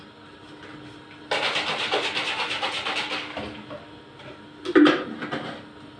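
Salted water sloshing and splashing inside a plastic water bottle for about two seconds, starting suddenly. About a second and a half later comes a single sharp plastic knock.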